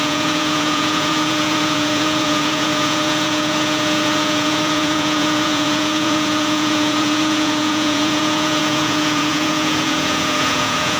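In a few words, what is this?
generator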